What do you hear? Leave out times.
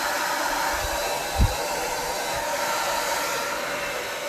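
Hair dryer switched on and running steadily.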